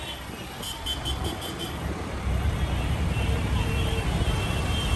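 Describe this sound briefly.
Diesel engines of farm tractors running as they drive slowly past in a line, a steady low rumble.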